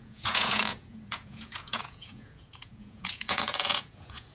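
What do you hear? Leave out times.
Plastic LEGO bricks clicking and clattering as they are handled and pressed together.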